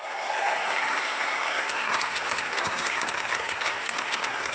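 Live audience applause, fading in at the start and holding steady, with many individual claps.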